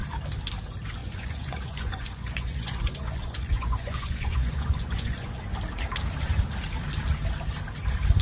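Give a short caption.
Water from a boulder fountain trickling and dripping over wet stones into a shallow pool, steady with many small splashes.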